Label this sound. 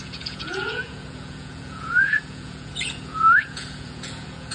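budgerigar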